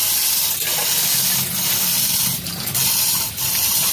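Water pouring from a hose into a plastic barrel of brine, splashing steadily onto the surface: the filter's water being drained back to the brine tank during NaCl regeneration of the softener resin.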